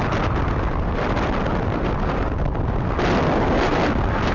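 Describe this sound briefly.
Airflow rushing and buffeting over the camera microphone on a hang glider's upright in flight: a loud, steady wind roar with no speech or engine tone.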